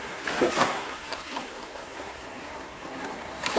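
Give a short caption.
Ocean surf breaking on a sandy beach.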